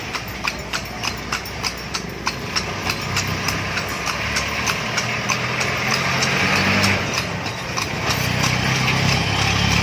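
A tartanilla horse's hooves clip-clopping on the asphalt street in a steady rhythm as it pulls the carriage. A low motor-vehicle engine hum joins in underneath from about three and a half seconds in.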